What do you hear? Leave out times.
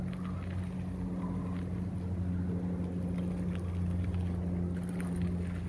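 Wind rumbling on the microphone of a moving camera, over a steady low hum, with a few faint ticks.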